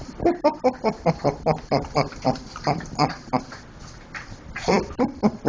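Small white dog giving a fast run of short, pitched yips, about four a second, then three more near the end, begging for peanut butter.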